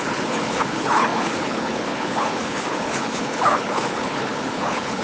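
Crochet hook and yarn working single crochet stitches: faint short rubbing sounds about once a second over a steady low hiss.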